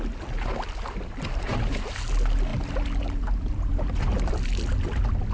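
Wind rumbling on the microphone while small waves slap and lap irregularly against the hull of a fishing boat.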